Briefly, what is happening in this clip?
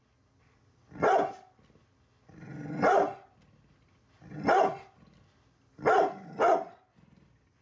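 Brindle pit bull barking a protective warning at people outside.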